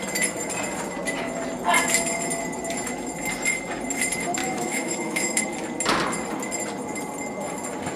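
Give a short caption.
Small metal bells jingling and clinking irregularly as they are shaken.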